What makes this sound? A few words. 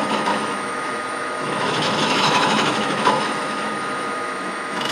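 wood lathe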